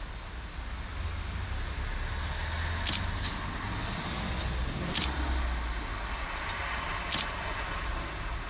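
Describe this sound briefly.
A steady, fluctuating low rumble with scattered sharp clicks and knocks as camera gear is handled in the back of a van.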